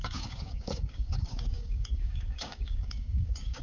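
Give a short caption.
A short-handled metal hand tool chipping and scraping at stones and packed dirt.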